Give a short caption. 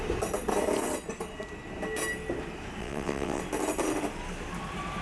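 Diesel railcar passing very close.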